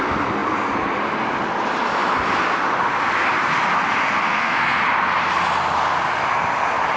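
Twin turbofan jet engines of a Boeing 737 airliner during landing and rollout: a steady rushing jet noise that swells about two seconds in as reverse thrust is applied after touchdown, kicking spray up off the runway.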